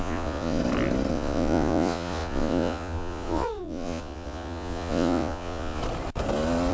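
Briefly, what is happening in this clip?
Enduro dirt bike engine heard from on board the bike, revving up and easing off over and over, its pitch climbing and falling with the throttle.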